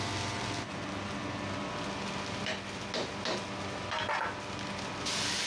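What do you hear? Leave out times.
Fried rice being stir-fried in a wok: a metal ladle clanks and scrapes against the wok in quick irregular strikes over a steady low hum.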